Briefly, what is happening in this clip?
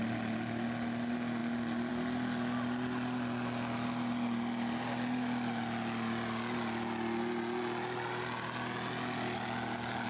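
Diesel garden tractor engine running hard under load while pulling a weight-transfer sled.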